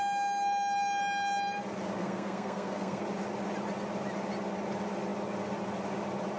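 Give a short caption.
Steady, loud drone of an electric locomotive standing at the platform during coupling.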